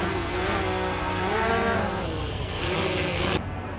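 Small DJI quadcopter drone hovering just after take-off, its propellers making a buzzing whine that rises and falls in pitch as it holds position. The whine drops away abruptly about three and a half seconds in.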